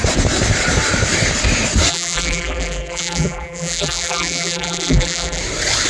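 A fingertip rubbing pencil graphite into paper, blending the shading in quiet, uneven strokes, with a brief louder stroke about two seconds in.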